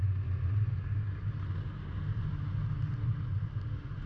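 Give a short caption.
Snowmobile engine running as the machine rides along.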